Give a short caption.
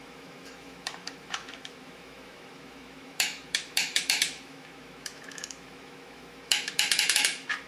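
Torque wrench ratcheting in short bursts of clicks, with scattered metal clinks, as the rear main seal cap bolts are tightened to 30 lb-ft, alternating side to side.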